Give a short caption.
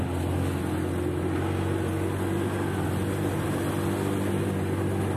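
Small motorcycle engine running steadily under load, climbing with a passenger and heard from the pillion seat.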